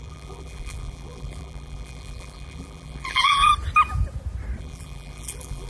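A puppy lets out a short, high yelp in two quick parts about three seconds in, during rough play-fighting with another puppy.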